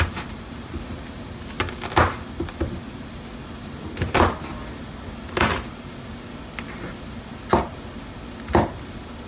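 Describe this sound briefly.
Chef's knife chopping a green bell pepper on a plastic cutting board.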